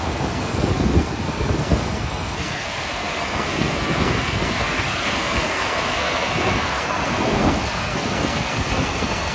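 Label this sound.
river rapids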